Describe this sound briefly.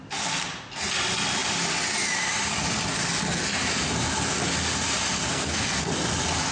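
Cordless drill driving an auger bit into softwood timber.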